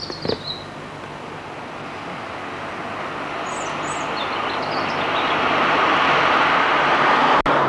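A rushing noise swells over several seconds, like a vehicle passing, then drops away abruptly near the end. Small birds chirp a few times in the first half.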